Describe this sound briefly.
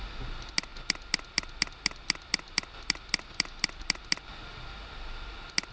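Computer mouse clicking.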